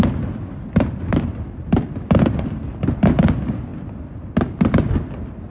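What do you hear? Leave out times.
Aerial fireworks bursting overhead: an irregular run of sharp bangs and pops, many coming in quick pairs and clusters.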